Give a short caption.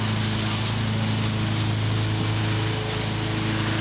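A small engine running steadily in the background, an even hum that does not change in pitch or level.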